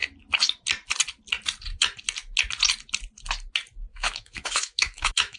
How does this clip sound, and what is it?
Squelching Noises
Made with soap.
squish, wet, squelch, slime, sticky